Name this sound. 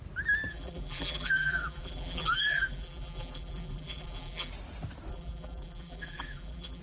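kitten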